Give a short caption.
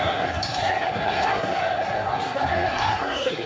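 Basketball game in a gym: a ball bouncing on the hardwood court amid the chatter of a crowd of spectators.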